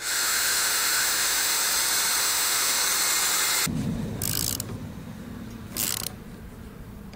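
Ryobi cordless drill running steadily for about three and a half seconds, driving a screw through a steel post base into a 12-by-12 timber post, then stopping. A hand socket ratchet then clicks in three short bursts about a second and a half apart, tightening a bolt in the bracket.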